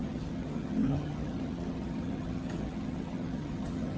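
Steady mechanical hum with two steady tones, a brief murmur from a man about a second in, and a few faint laptop key clicks.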